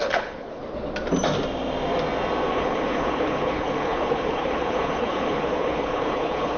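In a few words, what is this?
tube bender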